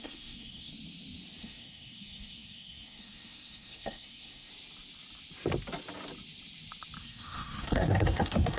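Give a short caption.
Bumps and knocks on a canoe's hull as a landed fish is handled in the boat, over a steady high hiss.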